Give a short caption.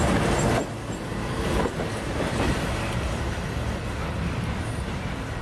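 Autorack freight cars rolling past close by, their steel wheels running on the rails in a steady, loud rumble.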